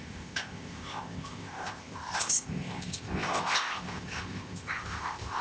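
Hand tin snips cutting thin galvanized sheet steel: a run of short cutting strokes, about three a second, starting about halfway through. Before them come a few sharp metallic clicks as the tools and sheet are handled.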